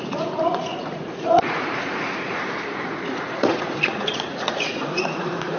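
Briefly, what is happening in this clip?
Table tennis play: the ball gives sharp single clicks off the rackets and the table through several rallies. Short shouts and voices are heard between points.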